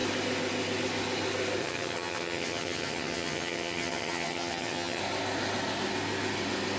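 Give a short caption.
An old band sawmill running with a steady mechanical hum and whine, after sawing through oak lumber.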